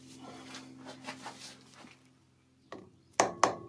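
Hammer tapping a metal plate down into a milling-machine vise to seat it: two sharp taps about a quarter second apart near the end, each ringing briefly. Before them, faint handling clicks over a low steady hum.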